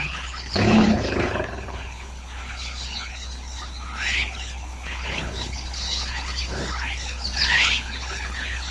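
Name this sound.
lion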